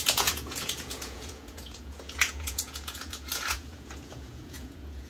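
Foil Pokémon booster pack wrapper crinkling and trading cards being handled: a faint scatter of light clicks and rustles, busiest in the first half second, then a few single ticks.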